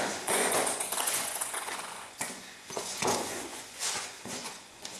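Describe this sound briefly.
Table tennis rally: the celluloid-type ball clicking sharply off paddles and the table top in an irregular run of hits.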